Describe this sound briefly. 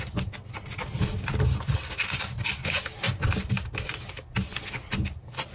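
A sheet of paper being folded by hand into a paper airplane: crisp rustling and crackling with irregular sharp taps as the creases are pressed flat against a wooden tabletop.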